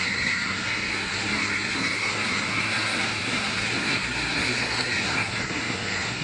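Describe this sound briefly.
Bajaj Pulsar NS motorcycle engine running while riding, its pitch rising and falling a few times with the throttle, over a steady rush of wind and road noise.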